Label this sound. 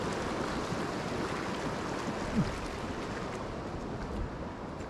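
stream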